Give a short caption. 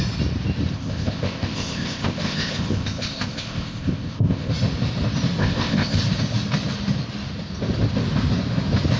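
Freight train of covered hopper cars rolling past at steady speed, the wheels clicking over rail joints with a continuous rumble and rattle, and brief high squeals now and then.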